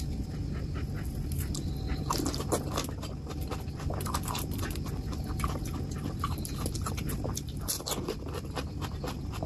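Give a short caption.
Close-miked chewing of pani puri: crisp puri shells filled with spiced water being bitten and chewed, with many small wet mouth clicks.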